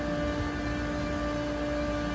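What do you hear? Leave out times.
Trane air-cooled screw chiller running: a steady mechanical drone with a strong, unchanging hum tone and fainter higher tones over a low rumble.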